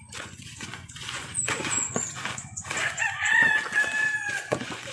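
A rooster crowing: one long, pitched call about three seconds in, lasting about a second. Before it, a single sharp knock, the loudest sound, with a few softer knocks near the end.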